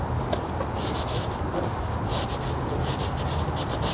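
An adhesion promoter wipe rubbed quickly back and forth along the edge of a Tesla Model 3's trunk opening, in several short spells of scrubbing strokes. The surface is being cleaned ready for 3M tape.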